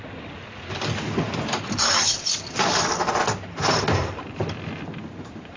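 A run of clattering, rattling noises starting about half a second in, in several bursts over about four seconds, then dying away.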